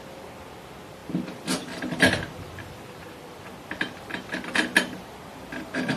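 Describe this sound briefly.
Clicks, knocks and light rattles of new lawn mower parts being handled and fitted together by hand, in short clusters with pauses between.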